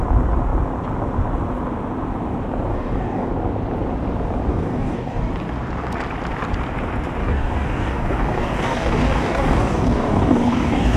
Berlin: Vermessungspunkt Friedel- / Pflügerstraße - Klangvermessung Kreuzkölln ::: 09.12.2012 ::: 05:41
Berlin, Germany, 9 December 2012, ~06:00